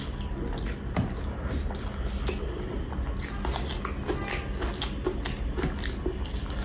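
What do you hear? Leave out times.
Close-up wet eating sounds: chewing and lip-smacking with a full mouth, and squelching as a bare hand scoops and squeezes oily biryani rice, in many short clicks and smacks over a steady low hum.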